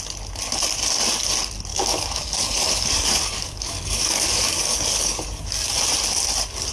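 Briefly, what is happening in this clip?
Clear plastic protective bag crinkling and rustling almost without a break as it is worked off a sewing machine by hand.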